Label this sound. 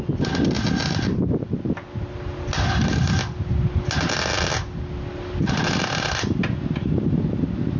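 welder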